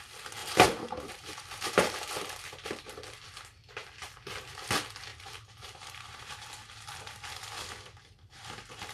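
Plastic mailer bag crinkling and tearing as it is pulled open by hand, with a few sharper rips, the loudest about half a second in.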